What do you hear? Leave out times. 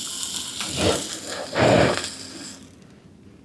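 Hot steel horseshoe sizzling and hissing against the hoof wall as it is burned on in hot-fitting, scorching the hoof horn.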